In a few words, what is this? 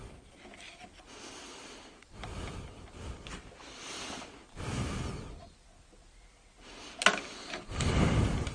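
breathing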